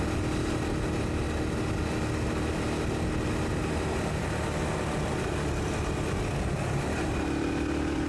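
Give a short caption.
Motorcycle engine running steadily while riding along city streets, with road and wind noise.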